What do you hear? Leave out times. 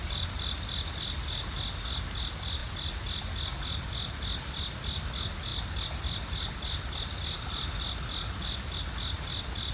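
Insects chirping.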